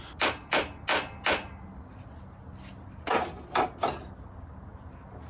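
Sharp wooden knocks as small pieces of scrap wood are handled and set down: four in quick succession about half a second in, then three more around three seconds in, the first of those the loudest.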